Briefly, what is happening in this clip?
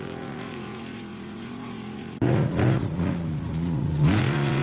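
Trophy Truck race engines revving hard in a series of passes. The engine pitch climbs and drops sharply through the gear changes, with stretches of quieter running between the loud passes.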